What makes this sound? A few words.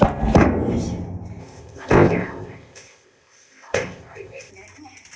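phone handling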